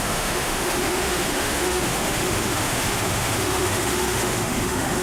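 Small stream of foaming sewage water rushing and splashing over rocks, a steady noise. A faint steady tone comes in about half a second in.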